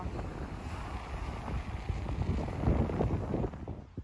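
Wind buffeting the microphone in gusts, over the wash of choppy surf breaking on a sandy beach.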